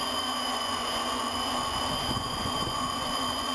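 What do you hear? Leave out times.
Multirotor drone's electric motors and propellers whining steadily in flight, several fixed pitches layered together.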